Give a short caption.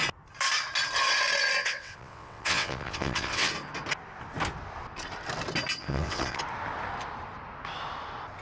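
Lengths of metal electrical conduit clattering and ringing against each other as they are gathered up and thrown into a pickup truck bed full of scrap.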